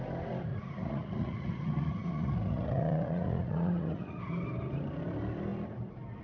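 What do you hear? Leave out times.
BMW E36 drift car's engine revving up and down, its pitch rising and falling repeatedly, while the rear tyres skid through a smoky slide.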